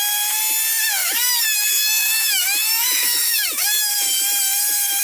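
Handheld electric router running at high speed, its bit cutting the panel profile of a solid wood door. The steady high whine sags briefly in pitch three times as the bit takes a heavier bite.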